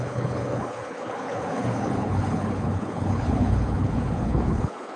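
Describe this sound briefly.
Vehicle engine and road noise heard while driving.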